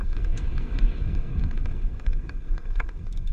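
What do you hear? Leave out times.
Mountain bike rattling and clattering over bumpy slickrock: a dense run of small clicks and knocks over a steady low rumble of wind buffeting the helmet-mounted microphone.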